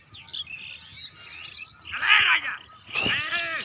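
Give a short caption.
Birds chirping throughout.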